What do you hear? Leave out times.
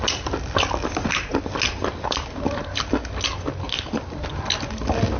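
Close-miked wet chewing of chicken curry and rice.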